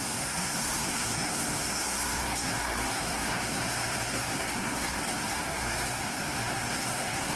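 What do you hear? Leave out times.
Diesel machinery engine running steadily under work.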